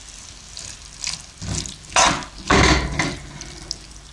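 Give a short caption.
A spoon stirring and scraping through fried beef cubes in a pan as yogurt is mixed in.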